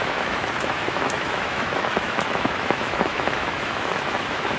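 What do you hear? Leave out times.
Heavy rain falling steadily, an even hiss with scattered sharper drop hits.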